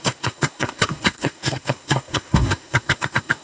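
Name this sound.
knife chopping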